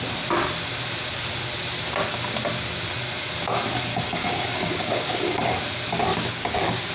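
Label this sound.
can opener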